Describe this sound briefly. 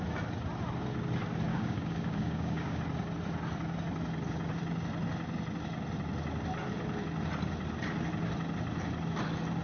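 Hino dump truck's diesel engine running steadily at low revs as the truck creeps forward.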